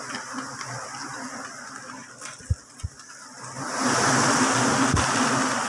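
A colony of giant honeybees (Apis dorsata) buzzing around their exposed comb, the sound swelling into a louder, even hiss about three and a half seconds in. A few dull thumps sound in the middle and near the end.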